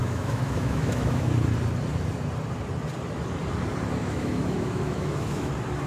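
Road traffic: a steady low engine rumble from a passing motor vehicle, swelling a little about a second in.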